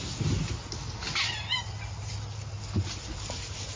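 A fox gives a short, wavering call about one and a half seconds in. Low thumps come around it, the sharpest about three seconds in.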